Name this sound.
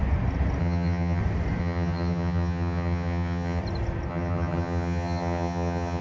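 ambience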